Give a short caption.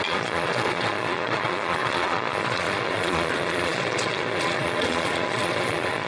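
A wooden spatula stirring and lifting noodles in a creamy sauce in a nonstick frying pan, with a few sharp taps against the pan, over a steady rushing background noise.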